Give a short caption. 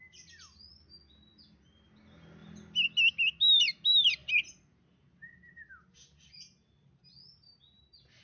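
Oriental magpie-robin (kacer) singing.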